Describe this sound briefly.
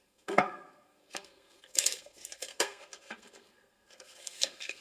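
Clinks, knocks and scrapes of tools on a polished granite countertop slab as it is levelled on its frame.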